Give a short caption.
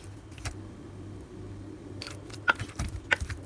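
Wooden spoon mashing boiled potatoes in a stainless steel pot: irregular taps and clinks of the spoon against the pot's metal sides, some ringing briefly.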